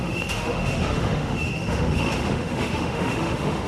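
A large four-point contact ball slewing bearing turning, its outer ring rotating with a steady rumble and a short high squeak that recurs about twice a second.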